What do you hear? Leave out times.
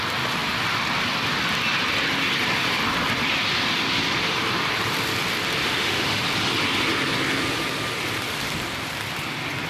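Jet engines of an aircraft at takeoff power, a steady rushing noise that swells and eases, with gusty wind rumbling on the microphone.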